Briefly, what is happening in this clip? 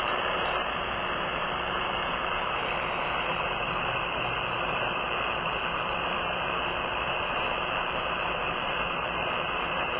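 Powerline radio-frequency interference heard through a Kenwood TS-480 transceiver's speaker in AM mode on the 80-meter band: a loud, steady rough noise that fills the receiver's audio and stays the same as the dial is tuned across the band.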